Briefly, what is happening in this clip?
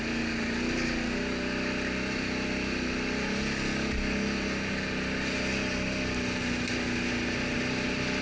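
Can-Am Outlander ATV engine revving up and down as it works through mud.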